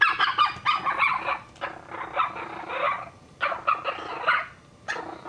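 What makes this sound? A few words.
dog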